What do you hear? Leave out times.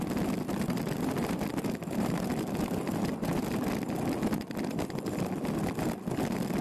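Steady rumble and wind noise of riding a bicycle along city streets, with frequent small knocks and rattles from bumps in the road surface.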